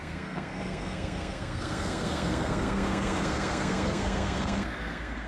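1971 Dodge Challenger convertible driving slowly: a steady engine hum with road and wind noise, swelling a little in the middle and easing off near the end.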